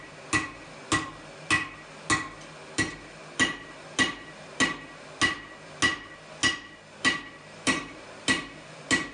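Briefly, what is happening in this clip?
Blacksmith's hammer striking hot steel on an anvil while forging a drawknife.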